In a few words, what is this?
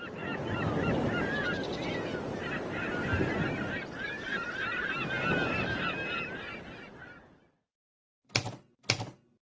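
birds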